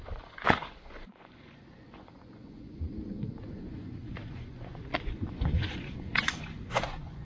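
Footsteps on a rocky, stony trail: a scatter of sharp, irregular steps over a low rumble of wind on the microphone.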